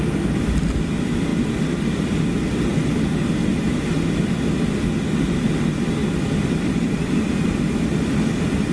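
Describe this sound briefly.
Cabin noise of a Boeing 737-400 taxiing, heard from a window seat over the wing: its CFM56-3C1 turbofan engines give a steady low rumble with a thin, even whine on top.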